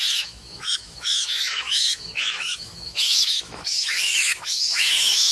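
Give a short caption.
Loud recorded mongoose (garangan) calls played as a hunting lure.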